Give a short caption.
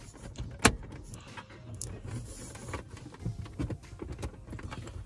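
Plastic overhead dome-light lens of a 2014 Dodge Charger being worked loose and pried out by hand: small plastic clicks and rattles.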